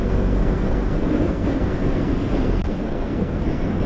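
Bajaj Pulsar NS200's single-cylinder engine running steadily as the motorcycle is ridden, with wind buffeting the camera microphone.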